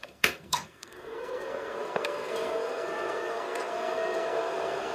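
Dell PowerEdge 2850 700-watt server power supply switching on: two sharp clicks, then its cooling fan spins up with a rising whine over steady rushing air and settles into a loud, continuous run.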